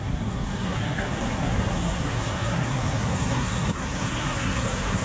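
Steady low rumble of semi-truck and road traffic noise.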